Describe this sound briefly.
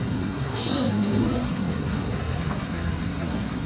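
Steady road-traffic rumble.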